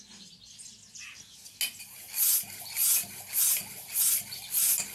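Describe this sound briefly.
Metal clicks and scrapes of hand tools working on a bicycle.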